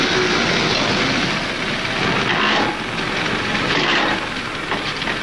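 Hissy old film soundtrack: a steady rushing noise with two louder rasping swells, about two and a half seconds in and again a second later, and a few faint ticks.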